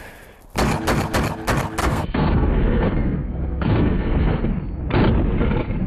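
12-gauge shotgun fired five times in rapid succession, about a quarter second between shots, with buckshot. After that comes a duller, rumbling stretch with two heavier booms about a second and a half apart.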